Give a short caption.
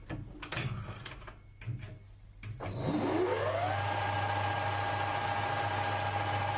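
A few clicks and knocks.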